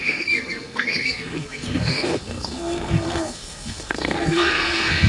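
Lions growling in several low, rough bursts, with higher wavering calls above them.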